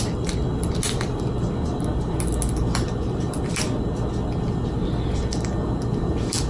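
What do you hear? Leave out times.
Boiled crawfish shell being cracked and peeled apart by hand: scattered sharp cracks and snaps.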